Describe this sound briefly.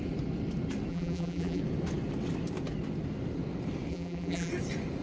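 Airliner cabin noise while taxiing: the jet engines run steadily, with loud rumble from the wheels rolling on the pavement and occasional knocks.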